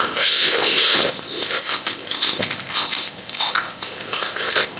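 Close-up eating sounds of a person chewing steamed lobster claw meat: two louder noisy mouth sounds about half a second and a second in, then quieter chewing with scattered small clicks.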